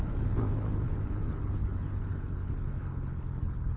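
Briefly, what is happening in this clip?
Yamaha Scorpio's single-cylinder four-stroke engine heard from the saddle.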